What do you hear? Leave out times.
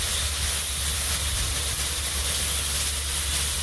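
Diced New York strip steak in its wet lime, soy and oil marinade sizzling on the hot steel top of a Blackstone griddle.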